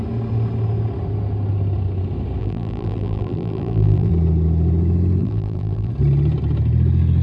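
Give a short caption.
Tracked armoured vehicles, including a Challenger 2 main battle tank, driving past on a road: heavy diesel engines running.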